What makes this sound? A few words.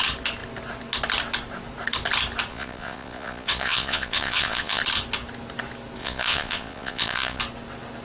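keyboard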